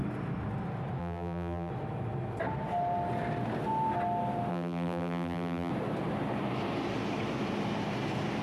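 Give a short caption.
MTR M-Train electric multiple unit slowing to a stop at a station platform, with a steady motor hum.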